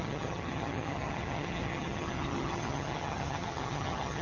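Semi-truck's diesel engine idling steadily.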